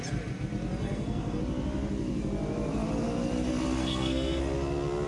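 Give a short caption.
Kawasaki Ninja 250 FI's parallel-twin engine through an Austin Racing aftermarket exhaust, pulling away and accelerating.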